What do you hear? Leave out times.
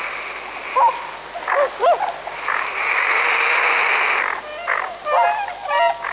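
Bewick's swans calling.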